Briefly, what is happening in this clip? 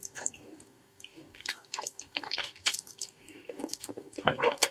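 Close-miked wet chewing and lip smacking of a person eating soft, gelatinous braised pig's trotters, a dense, irregular run of sticky clicks and smacks. A faint steady hum runs underneath.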